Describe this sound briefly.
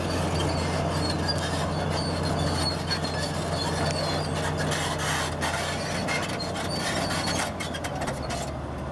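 Komatsu D65P crawler bulldozer's diesel engine running steadily under load, with the clatter and squeal of steel tracks and scraping rock as the blade pushes.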